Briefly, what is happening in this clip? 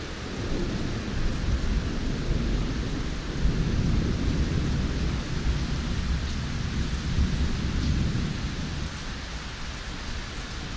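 Steady rain hissing, with thunder rumbling low.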